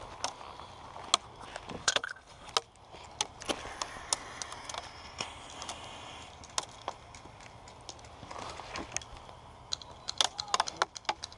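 Scattered sharp clicks and cracks of airsoft gunfire and BBs striking wood, with a quick cluster of them near the end and a soft hiss in the middle.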